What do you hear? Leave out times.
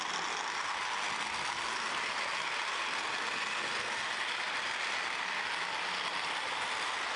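Lionel O gauge model trains running on three-rail track: the Southern Crescent steam locomotive and its passenger cars pass with a steady rumble and clatter of metal wheels and motor.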